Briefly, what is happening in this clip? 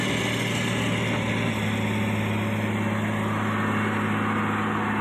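Diesel engine of a heavy road-building machine running steadily.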